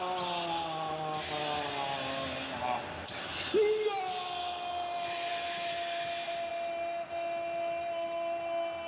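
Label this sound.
commentator's voice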